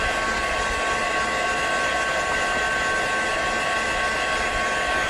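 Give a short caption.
Handheld heat gun blowing steadily: a rush of hot air with a steady high whine from its fan, drying wet water-soluble crayon colour on a paper journal page.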